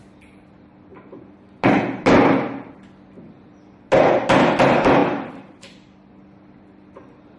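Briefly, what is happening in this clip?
Wood chisel being struck to chop out the waste of a halving joint in softwood.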